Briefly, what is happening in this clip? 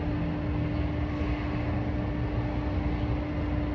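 A steady machine drone with a constant pitched hum and low rumble, unchanging throughout.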